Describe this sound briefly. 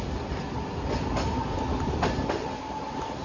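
Electric tram running along street track: a steady rumble of wheels on the rails.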